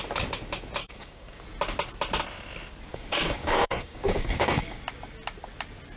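Irregular light clicks and taps with a few louder rustling bursts in the middle, cutting off abruptly near the end.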